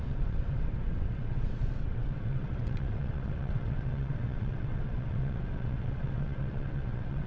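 Car driving along: a steady low engine and road rumble.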